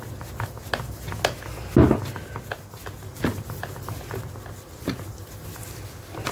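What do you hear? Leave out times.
Scattered clicks and knocks of chainsaw parts and hand tools being handled during a teardown.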